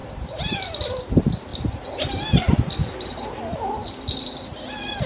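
Domestic cat meowing about four times, each meow a pitched call that bends up and down, with a few low thumps between the meows.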